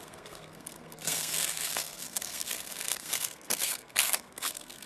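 Clear plastic wrap and a foil pack crinkling as they are pulled off a baseball, with a few sharper crackles in the second half.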